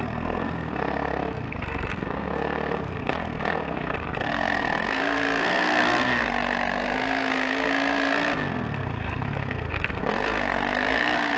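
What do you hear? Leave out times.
Suzuki DR-Z400S four-stroke single-cylinder dirt bike engine, big-bored to 440 with a full Yoshimura off-road exhaust, pulling hard under throttle off road.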